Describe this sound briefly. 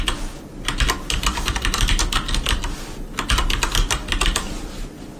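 Typing on a computer keyboard: quick, irregular key clicks in runs, with short pauses between them.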